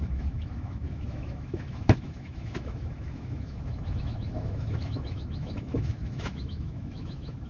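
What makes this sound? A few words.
wood knocks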